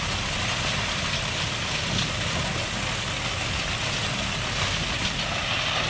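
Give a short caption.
Engine-driven corn harvest machinery running steadily: a continuous loud engine and machine din with no break.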